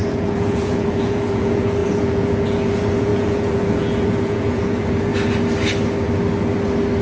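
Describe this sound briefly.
Steady machine hum with a constant tone, the running background noise of a commercial kitchen's equipment.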